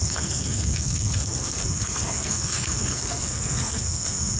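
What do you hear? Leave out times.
Steady high-pitched chorus of insects, like crickets, with faint scattered ticks and rustles in dry leaf litter.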